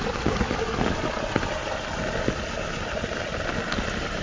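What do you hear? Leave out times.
Rainwater running steadily into a field canal through a culvert, an even wash of flowing water with a few faint ticks.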